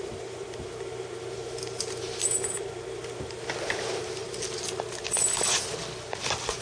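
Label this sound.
collar tag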